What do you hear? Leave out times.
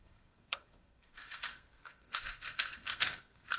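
Plastic 3x3 Rubik's cube being scrambled: quick runs of layer turns, clicking and rasping in bursts.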